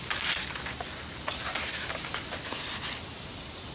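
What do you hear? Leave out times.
Pages of a hardcover picture book being turned and handled.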